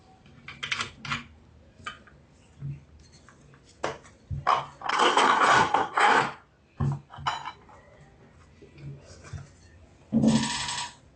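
Metal clinks, knocks and scrapes as the ball-shaped metal cap on the bottom of a chandelier is twisted off its threaded rod. The loudest knocks cluster about four and a half to five and a half seconds in, and a short ringing metal rattle comes near the end.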